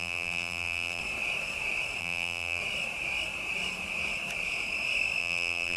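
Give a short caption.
Crickets trilling in a steady, high-pitched chorus.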